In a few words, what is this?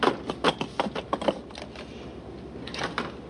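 marionette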